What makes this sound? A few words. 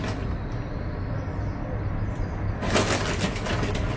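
rustling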